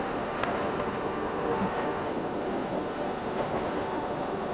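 Steady rushing of a rocky creek flowing over stones and riffles.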